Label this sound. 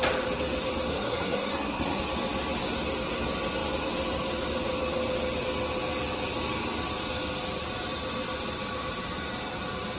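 factory machinery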